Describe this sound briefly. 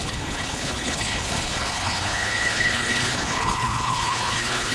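TAG Senior racing kart's 125cc two-stroke engine running hard at track speed, heard from on board, its pitch rising and falling as the driver accelerates and lifts, over a dense rushing noise.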